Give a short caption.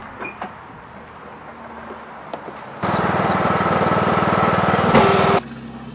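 Water-filled glass fish tank smashed with a pole.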